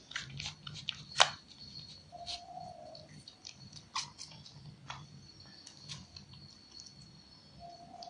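Kittens suckling at their mother cat, making small scattered clicks and smacks, the loudest a sharp click about one and a half seconds in. Crickets trill steadily in the background.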